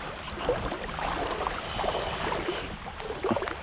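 Shallow sea water sloshing and lapping, with scattered small splashes, while a fish is played on a bent fly rod; wind on the microphone.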